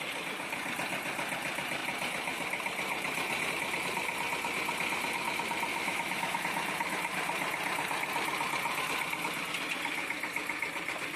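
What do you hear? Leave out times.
FORTE 18 hp mototractor engine running steadily as it pulls a trailer loaded with logs.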